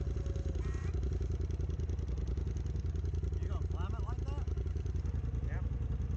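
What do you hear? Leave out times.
Polaris RZR side-by-side engine running steadily under load, heard from inside the cab as it climbs a dirt trail.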